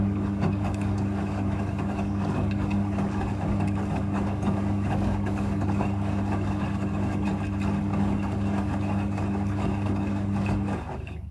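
Front-loading washing machine turning its drum while soaking a load of clothes: a steady motor hum with water sloshing and wet clothes tumbling, which stops about a second before the end.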